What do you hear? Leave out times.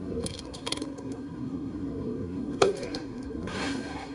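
Utensils knocking and scraping as blackberry jam is poured from a pot through a plastic canning funnel into a glass jar.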